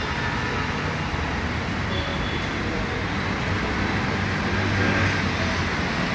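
Steady city traffic noise, a low hum of road vehicles. Near the end a loud, high-pitched steady whine sets in.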